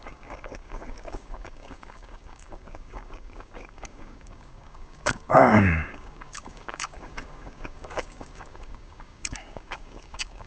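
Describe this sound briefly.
Close-miked chewing of pig trotters and rice: wet mouth noises, lip smacks and many small clicks.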